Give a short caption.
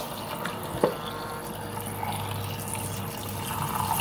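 Refrigerator door dispenser running water into a plastic cup.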